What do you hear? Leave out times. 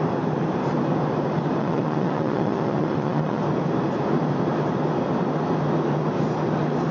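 Airliner cabin noise in flight: the steady, unchanging rush of engines and airflow heard from inside the cabin.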